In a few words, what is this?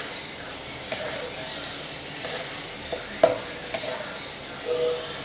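frying food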